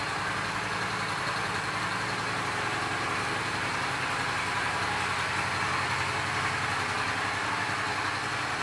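Honda Shadow Spirit 750 V-twin engine idling steadily through its chrome exhaust, with no revving.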